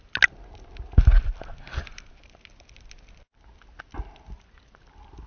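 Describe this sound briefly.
Underwater sound during a night spearfishing dive: water sloshing and gurgling, broken by scattered sharp clicks and knocks.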